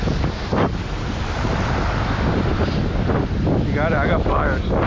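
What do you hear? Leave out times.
Wind buffeting the microphone in a steady low rumble.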